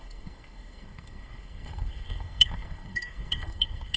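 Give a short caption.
Metal climbing gear clinking and jangling irregularly as a climber moves over granite, over a low rumble of handling and movement.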